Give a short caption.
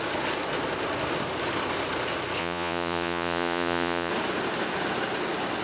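HeizoHack wood chipper, powered from a New Holland T8.330 tractor, chewing through branches: a loud, dense stream of rapid cracking and splintering over the steady run of the tractor engine and chipper drum.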